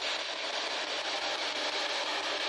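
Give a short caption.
Handheld spirit box scanning the radio bands, giving a steady hiss of radio static.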